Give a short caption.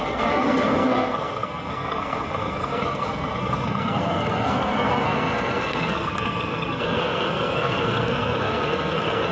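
A 1/14-scale RC dump truck running.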